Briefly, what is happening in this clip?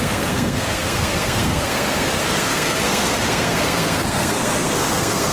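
Steady rush of water from the Öxarárfoss waterfall and the rapids below it.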